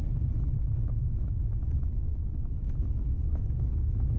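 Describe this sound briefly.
Off-road vehicle driving along a sandy dirt wash: a steady low rumble of engine and tyres on dirt, with wind noise on the microphone, and a few faint rattles and ticks.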